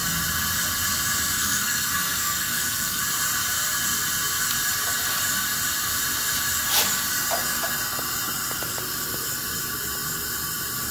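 Steady hiss of compressed air fed into a Pontiac 400 V8's cylinder, escaping past the piston rings through the ring gaps: a little hiss that is normal, on rings that are already sealing well. One light metallic click about two-thirds of the way through.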